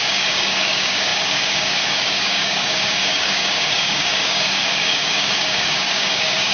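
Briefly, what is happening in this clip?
Large band saw resawing a walnut plank, the blade cutting steadily through the wood with a continuous, loud sawing noise.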